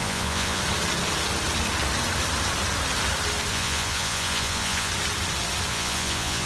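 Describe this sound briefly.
Floating pond fountain spraying, its water falling back onto the pond surface in a steady, even hiss, with a low rumble beneath.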